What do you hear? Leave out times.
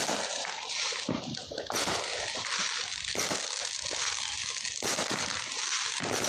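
Fireworks going off.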